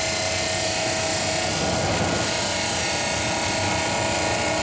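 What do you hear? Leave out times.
Large abrasive cut-off saw grinding through a riser on a metal casting, cutting it off.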